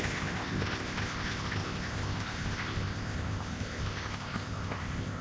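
Steady rushing of water from the Düden waterfall, an even unbroken roar.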